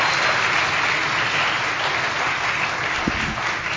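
Audience applauding, the applause slowly dying away.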